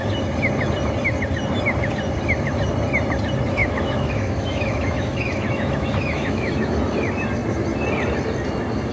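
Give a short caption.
Rose-ringed parakeets calling.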